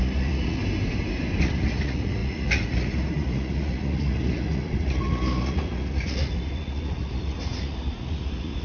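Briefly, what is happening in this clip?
Passenger train coaches rolling past at a platform: a steady low rumble of wheels on rail with irregular knocks as the wheels cross rail joints.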